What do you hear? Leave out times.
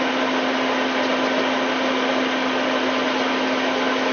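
Steady hum of a small electric motor running, with one constant low tone that never changes.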